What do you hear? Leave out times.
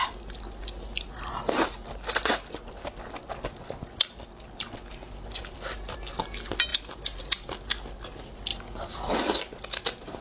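Close-miked eating of spicy luosifen rice noodles: steady chewing and crunchy bites, a run of short wet clicks.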